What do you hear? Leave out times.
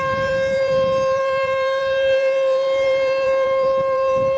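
ASC T-128 rotating outdoor warning siren sounding one steady, unwavering tone during a test, its loudness swelling and dipping slightly as the horn rotates.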